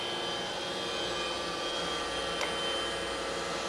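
Warner & Swasey/Norton universal cylindrical grinder running with its swing-down internal grinding spindle on: a steady high whine over the machine's lower hum. A single sharp click comes a little after halfway.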